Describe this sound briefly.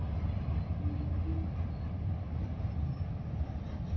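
A train crossing a steel truss railway bridge, a steady low rumble.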